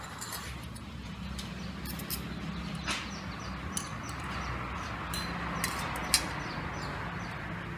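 Spoon and fork clinking and scraping against a metal plate, a few sharp clicks spread through, over a steady low hum. Near the end a dove coos once.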